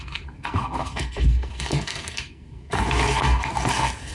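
Small clicks, taps and rustles of jewelry packaging being handled at a table, with a louder crinkling of a plastic bag from about three seconds in.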